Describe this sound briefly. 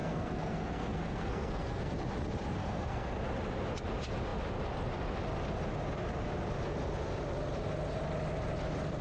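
Sodi RX-8 rental kart's 270cc single-cylinder four-stroke engine running at racing speed, heard from the driver's helmet.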